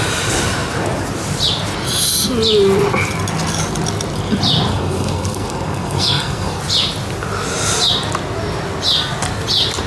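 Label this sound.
bird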